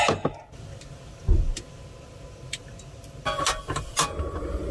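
A bowl is handled and set down on a wooden table with a short scrape and a couple of clacks. Near the end a few sharp clicks come from the knob and igniter of a portable butane gas stove, and the burner lights with a low, steady gas hiss.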